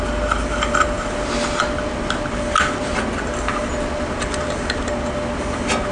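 Small metallic clicks and ticks of a screw being backed out and handled at the breaker-points cover of a Kohler K321 engine, with one sharper click near the middle.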